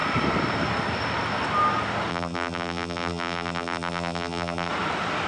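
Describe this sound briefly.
Steady engine and traffic din around a ferry port: a departing high-speed passenger ferry's engines mixed with passing road vehicles.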